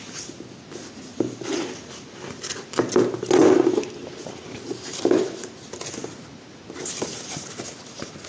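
Paper and card rustling and tapping as a hand-sewn junk journal and its signature are handled and turned over. There are a few louder rustles near the middle.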